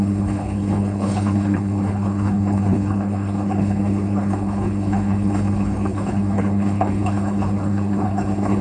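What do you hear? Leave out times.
Midea front-loading washing machine turning its drum: a steady motor hum over the churn of wet laundry tumbling.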